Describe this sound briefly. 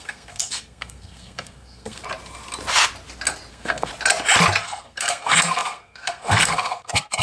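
Predator 212 mini bike engine pulled over several times on its recoil starter without firing, each pull a short rasping whirr of rope and turning engine. It is being cranked to prime the fuel pump with methanol after the carburetor was drained.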